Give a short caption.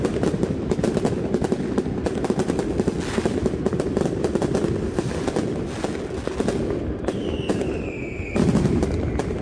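Fireworks going off in a dense barrage: continuous rapid crackling and popping of many bursts at once.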